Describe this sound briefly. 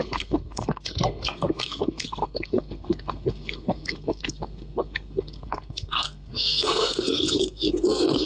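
Close-miked mouth sounds of a person eating raw red shrimp: quick, wet chewing and crunching clicks.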